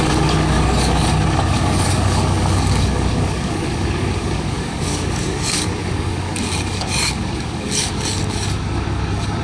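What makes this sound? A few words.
road marking machine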